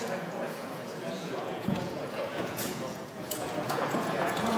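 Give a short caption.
Indistinct chatter of people in the background.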